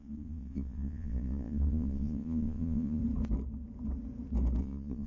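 Riding noise from an electric bicycle: a steady low rumble of tyres and motion, with wind gusting on the microphone about one and a half seconds in and again near the end, and a few light clicks.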